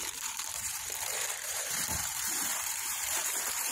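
Thin plastic bag crinkling softly and irregularly as it is handled and opened out.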